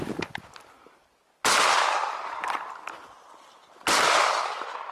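Shotgun firing: one shot about one and a half seconds in, then two more a little over a second apart near the end. Each shot is a sharp crack followed by a long fading echo.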